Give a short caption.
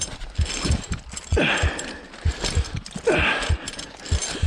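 Edited intro soundtrack.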